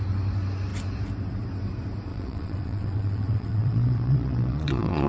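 A low, steady mechanical hum that rises slightly in pitch about four seconds in. Over it there is a faint, fast, high-pitched pulsing that stops at about the same point, and two short clicks, one about a second in and one near the end.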